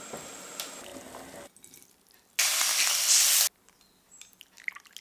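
Broth with chicken and mushrooms bubbling in a pot at a simmer, cutting off after about a second and a half. Midway comes a loud hiss lasting about a second that starts and stops abruptly, then a few faint light clicks.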